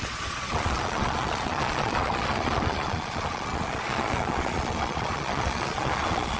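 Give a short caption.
A two-wheeler ridden at road speed: its engine running steadily under rumbling wind on the microphone, with highway traffic around.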